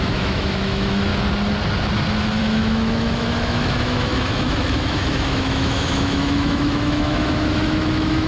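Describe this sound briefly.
Racing car engine running hard.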